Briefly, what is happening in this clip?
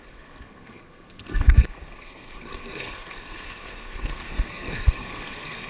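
Water washing and splashing around a plastic sit-on-top kayak as it is paddled through small breaking waves at sea.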